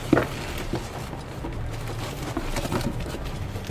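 Unboxing noises from a cardboard box and its plastic packaging: a sharp knock about a third of a second in, then scattered small clicks and rustling as a bagged part is lifted out.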